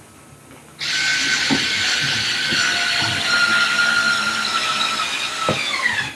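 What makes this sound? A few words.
screw gun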